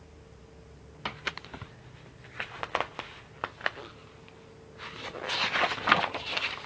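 Paper picture book being handled and its pages turned: a few light clicks and taps, then a louder rustling of paper over the last two seconds.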